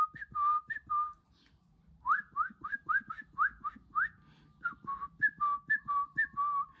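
A man imitating a forest bird's call by whistling through his cupped hand: a string of short whistled notes, first falling slurs, then after a brief pause a quick run of rising notes about four a second, then falling slurs again.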